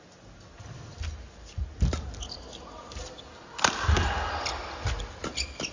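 Badminton rally: sharp cracks of rackets striking the shuttlecock, the loudest about two and four seconds in, mixed with players' shoes squeaking and thudding on the court mat.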